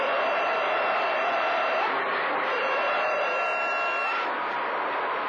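CB radio receiver on channel 28 picking up long-distance skip between transmissions: loud, steady static hiss with several steady whistles from overlapping carriers and one wavering tone, plus faint garbled chatter.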